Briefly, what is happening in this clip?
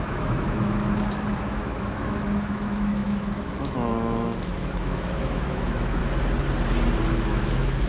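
Mushrooms frying in hot oil in a wok on a gas burner: a steady crackling sizzle with scattered small pops.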